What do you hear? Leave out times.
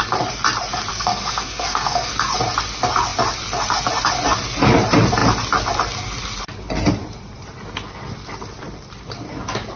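Stir-frying in a wok on a gas stove: a metal spatula scrapes and clinks against the pan while the food sizzles.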